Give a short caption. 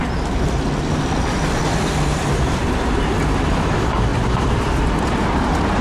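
Street traffic.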